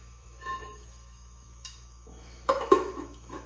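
A cut-glass cake plate clinking against an aluminium pudding mould as it is set over the top, with a faint click about half a second in and sharper clinks near the end.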